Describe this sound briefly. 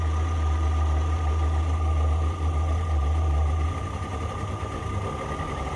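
Motorboat engine running under way.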